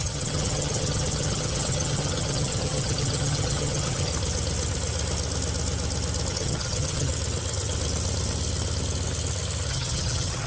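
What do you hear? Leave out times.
A Sexton self-propelled gun's Continental R-975 nine-cylinder radial engine running with a steady low drone.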